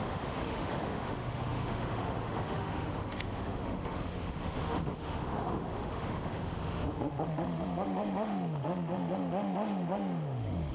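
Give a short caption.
Motorcycle riding at highway speed, heard from a helmet camera: loud, steady wind rush with the engine running underneath.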